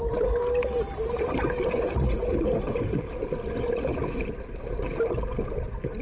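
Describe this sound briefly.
Sound heard through a camera held underwater: water rushing and bubbling against the microphone, with a steady hum running under it and scattered clicks and knocks.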